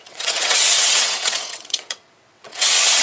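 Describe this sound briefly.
Brother KH970 knitting machine's lace carriage pushed back and forth along the metal needle bed to transfer stitches for a lace pattern.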